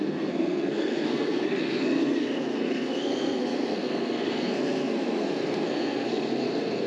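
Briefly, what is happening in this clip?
Radio-controlled crawler trucks driving: electric motors and gearboxes whining, the pitch rising and falling with the throttle, over a steady lower drone.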